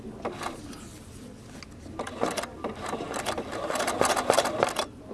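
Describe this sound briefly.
Domestic sewing machine stitching free-motion, couching silk ribbon onto hooped fabric.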